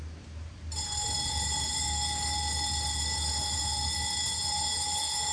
Antoniusschacht, Zürich, Schweiz - Tunnelbau S-Bahn
Zürich, Switzerland, 8 May, ~14:00